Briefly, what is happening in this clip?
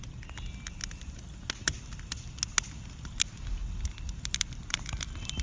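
Wood fire burning in a stone fire pit, crackling with frequent irregular sharp pops over a low rumble.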